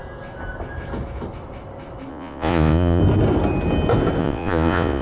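Passenger doors of an E233 series 5000 electric train at a station stop: two loud, sudden knocks about two seconds apart, with louder noise between them and a short chime tone.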